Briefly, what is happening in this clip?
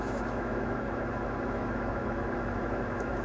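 Toothbrush scrubbing a phone flex cable with alcohol.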